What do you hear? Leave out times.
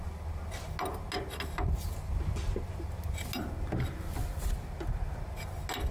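Irregular metallic clicks and clinks of a wrench being fitted to and turned on hose fittings, with the rustle of hands handling the hoses, over a low steady rumble.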